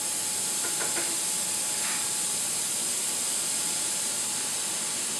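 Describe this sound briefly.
OZPEN CO2 snow cleaner's nozzle spraying a jet of propellant gas carrying dry-ice particles onto a fiber optic connector end, heard as a steady loud hiss.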